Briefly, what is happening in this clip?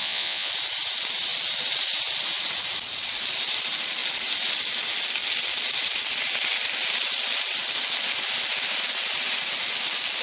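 Beef offal (tripe, intestines and liver pieces) sizzling on a Zojirushi electric grill plate, a steady frying hiss.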